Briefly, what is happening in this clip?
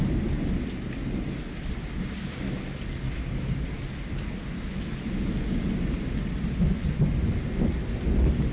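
Thunderstorm: steady rain falling while thunder rumbles again and again.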